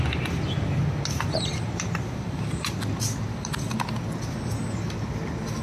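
Several sharp, light plastic clicks, spaced irregularly, over a low steady outdoor rumble: handling of a toy RC flying bird's handheld remote as its stick is pushed up and down to bind it to the bird.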